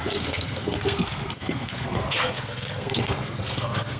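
A small bird chirping in quick runs of short, high, falling notes, with a single sharp click a little past three seconds in.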